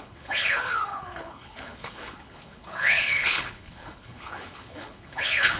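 A kitten yowling in distress as monkeys grab and pull at it: three loud cries a couple of seconds apart, the first sliding down in pitch.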